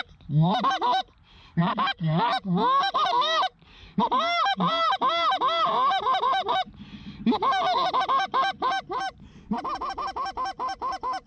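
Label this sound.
goose call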